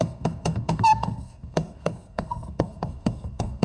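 Chalk writing on a blackboard: a quick run of sharp taps and short scrapes as letters are formed, about five a second, with a brief high squeak about a second in.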